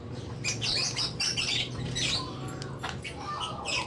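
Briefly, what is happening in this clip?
Pet birds calling: a rapid series of short, high chirps that keeps going throughout.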